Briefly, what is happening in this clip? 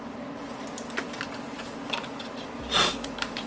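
Light clicks and taps of fingers handling and pressing on a PaperShoot paper camera's paper body.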